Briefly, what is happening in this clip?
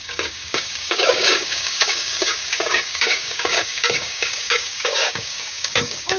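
Food sizzling and frying in oil in a pot over an open wood fire: a steady hiss with many scattered sharp clicks.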